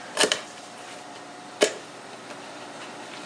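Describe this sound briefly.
Kitchen knife cutting through snow crab shell and knocking down onto a wooden cutting board.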